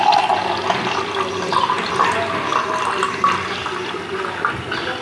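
Lemon, mint and ginger juice pouring in a steady stream into a glass, splashing as the glass fills.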